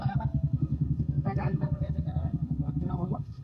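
An engine running close by with a steady, evenly pulsing low throb, voices talking over it; the throb cuts off shortly before the end.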